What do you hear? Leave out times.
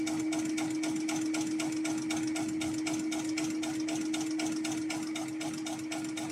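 HighTex 733PLC/R CNC extra-heavy-duty rope sewing machine running continuously, its needle making rapid, even stitches through a thick twisted rope to bar-tack the rope's end, over a steady motor hum.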